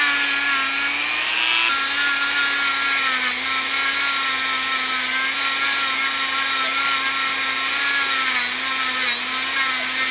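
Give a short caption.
Dremel rotary tool spinning a wire brush against a cast aluminum skull to polish it: a continuous motor whine whose pitch wavers up and down, over the hissing scrape of the wire bristles on the metal.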